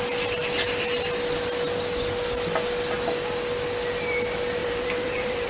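A steady single-pitch hum over a constant background hiss, with a few faint, short bird chirps in the second half.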